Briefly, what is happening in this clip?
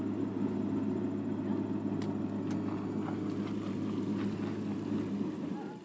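Pickup truck engine running steadily while it takes up the tow rope on a car sunk in the water.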